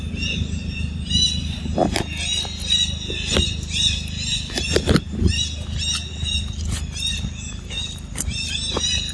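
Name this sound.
animal calls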